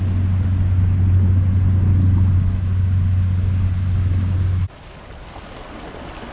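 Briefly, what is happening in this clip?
Small waves washing in over a shallow sandy shore, breaking in two or three swishes.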